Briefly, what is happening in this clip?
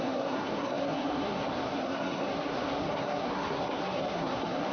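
Diesel engine of a 1986 Freightliner C112 dump truck running steadily at idle while it powers the hydraulic hoist raising the dump body.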